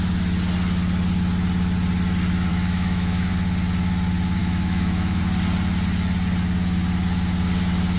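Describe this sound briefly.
Hot air balloon inflator fan's gas engine running steadily at constant speed, blowing cold air into the balloon envelope during cold inflation.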